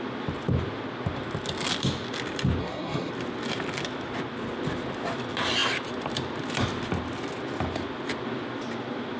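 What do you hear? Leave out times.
Screws being backed out of a factory car door speaker with a hand screwdriver.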